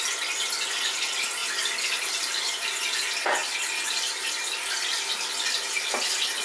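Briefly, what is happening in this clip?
Steady trickling hiss of aquarium water moving through the tank's filter.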